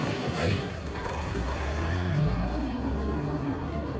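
A car engine running as the car pulls away, its pitch rising as it accelerates.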